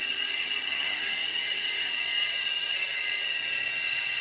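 Revell Rotobot micro RC helicopter in flight: a steady, high-pitched electric whir from its small motors and spinning rotors.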